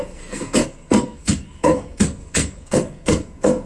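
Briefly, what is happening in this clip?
Wooden pestle pounding pepper in a wooden mortar.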